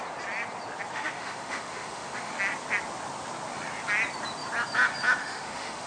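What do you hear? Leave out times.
Ducks quacking in scattered short calls over a steady hiss.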